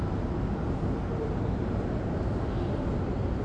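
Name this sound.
subway train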